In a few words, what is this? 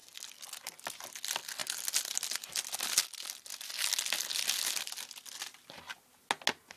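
shrink wrap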